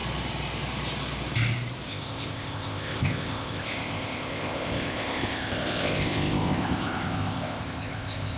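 Steady low engine hum and road rumble of a moving car, heard from inside it, with two sharp knocks about one and a half and three seconds in.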